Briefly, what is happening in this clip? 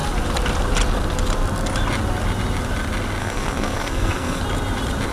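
Car driving, a steady loud rumble of engine and road noise with a few faint clicks.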